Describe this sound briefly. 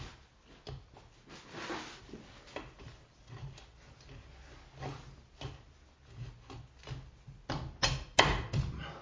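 Scattered clicks, knocks and rubbing of hands working metal parts at a pit bike's rear axle and brake caliper.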